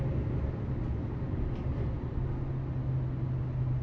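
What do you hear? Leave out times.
Diesel engine of a Mercedes-Benz O405GN² articulated bus running as the bus drives, its steady drone swelling and easing several times as it pulls and lets off. Short knocks and rattles come through now and then.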